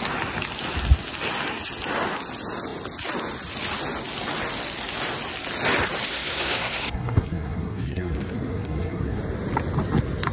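Boots running and sliding down loose scree: a continuous crunching and rattling of shifting gravel and stones, with a sharp knock about a second in.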